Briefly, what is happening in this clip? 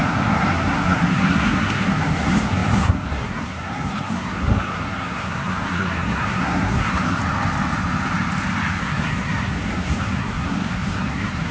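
Claas Lexion 760 TT combine harvester working a maize crop with its nine-row Geringhoff corn header: a steady engine drone under a broad machine noise.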